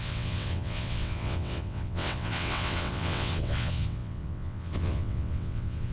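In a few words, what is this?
rustling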